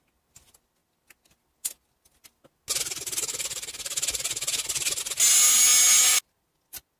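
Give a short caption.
Handling noise from the parts of a dismantled CD/DVD drive: scattered clicks and knocks of plastic and metal.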